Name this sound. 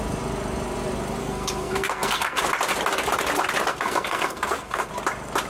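clapping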